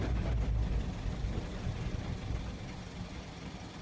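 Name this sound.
railcar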